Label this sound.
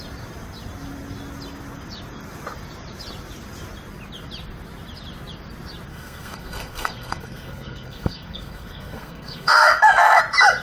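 rooster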